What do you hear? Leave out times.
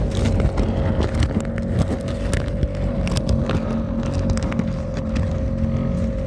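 A steady motor drone with a constant whine, overlaid with scraping and rubbing as the covered camera moves against plastic.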